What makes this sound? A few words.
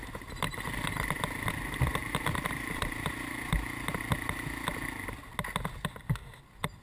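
motorcycle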